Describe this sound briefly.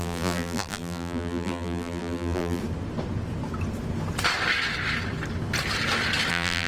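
A steady low kitchen hum.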